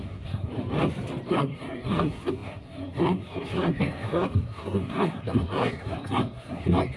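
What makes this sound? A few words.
hand saw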